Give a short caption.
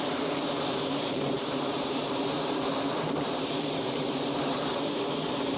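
Vacuum cleaner running over a rug, its motor drone steady.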